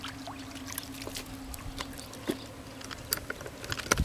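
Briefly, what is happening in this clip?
Light clicks and knocks of footsteps on the stones of a rocky shoreline, with water lapping gently at the rocks.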